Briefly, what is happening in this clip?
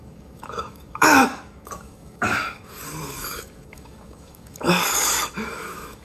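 A man's pained throat noises from the burn of an extremely hot pepper chip.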